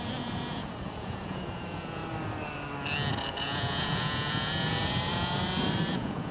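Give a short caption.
A motor vehicle's engine running, its pitch repeatedly climbing and levelling off as it accelerates, with a few short breaks where the sound drops back.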